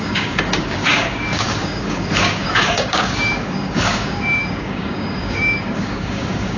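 18650 lithium cells clicking and clinking against a metal fixture as they are handled by hand: a quick run of sharp clicks over the first four seconds. Behind them, a steady machine hum with short high beeps about once a second.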